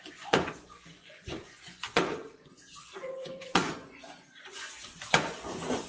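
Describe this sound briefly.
Plastic twisty-puzzle cubes clacking and knocking as they are set down one on another into a tower on a glass tabletop: many irregular sharp clicks, some in quick runs.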